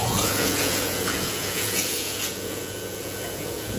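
Dyson Airblade AB01 hand dryer starting up. The motor whine rises quickly in pitch over the first half-second, then the dryer runs with a steady, loud rush of air and a faint high whine.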